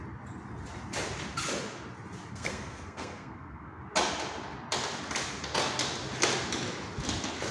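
A large tile slab being bedded into wall adhesive: a few soft knocks and shuffles, then from about four seconds in a run of about ten sharp knocks as it is tapped and pressed into place.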